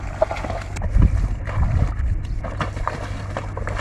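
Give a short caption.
Muddy water sloshing and splashing as a pair of bullocks drag a wooden plough through a flooded paddy field, with faint voices in the background.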